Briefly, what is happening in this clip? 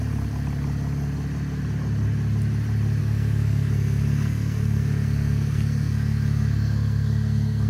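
The 3.6-litre V6 of a 2012 Chevrolet Camaro with a muffler delete, idling steadily after a cold start. The unmuffled exhaust gives a loud, raspy drone.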